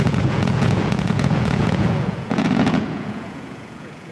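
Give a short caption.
Aerial firework shells bursting in a pyrotechnic display.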